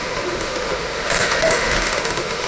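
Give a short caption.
Electric hand mixer running steadily.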